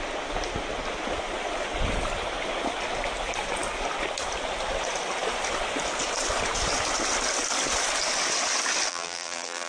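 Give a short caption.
Shallow mountain stream running over stones, a steady babble of water, with a few faint knocks early on.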